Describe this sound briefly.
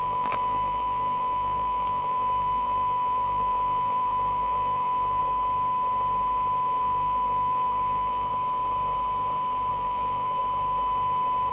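A steady 1 kHz test tone from the CB radio's receiver as it demodulates the signal generator's test signal while its IF coils are being peaked. A faint low pulsing hum runs underneath, and there are a few faint clicks.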